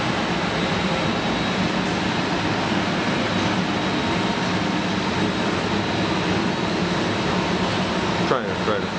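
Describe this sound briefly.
Steady whirring and hum of a shrink-wrapping line running: a corner film sealer and its shrink tunnel with blower and conveyor.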